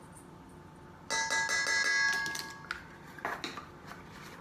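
A measuring spoon tapped rapidly against the rim of a stainless steel mixing bowl, about ten quick taps over a second and a half with the bowl ringing after each, knocking lemon pepper off the spoon. A couple of fainter clicks follow.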